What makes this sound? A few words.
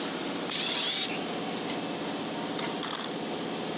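cutoff tool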